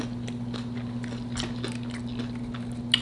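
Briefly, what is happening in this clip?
Close-miked chewing and crunching of homemade nacho chips under seafood Alfredo sauce: a run of small crackles with a few sharper crunches.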